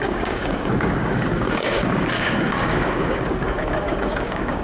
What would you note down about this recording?
skater auf der koelner domplatte, project: social ambiences/ listen to the people - in & outdoor nearfield recordings